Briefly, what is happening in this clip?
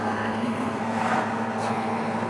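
Steady engine hum and tyre noise inside the cabin of a moving car.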